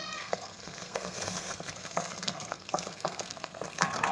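Thick kadhi (a gram-flour and yoghurt curry) bubbling at a boil in a metal pot. A ladle stirs and knocks against the pot with many small clicks as fried pakoras are dropped in.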